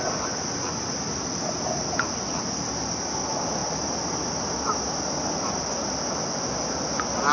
geese honking honk
Canadian geese honking in river with crickets and fish jumping. City BG noise with overhead subway train pass in distance.
Channel.
crickets, geese, squawk, subway